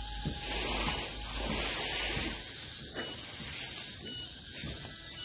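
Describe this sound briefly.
A steady, high-pitched insect drone, likely crickets, holds the same pitch throughout.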